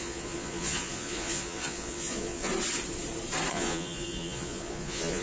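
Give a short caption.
A plastic pry tool worked around the edge of a MacBook Pro's aluminium bottom case, with about half a dozen sharp clicks as the case's clips give way.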